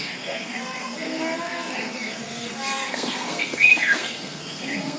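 Birds chirping faintly: scattered short calls, the loudest a pair of quick chirps about four seconds in.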